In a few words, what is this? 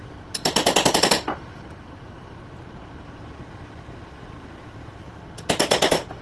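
hammer and punch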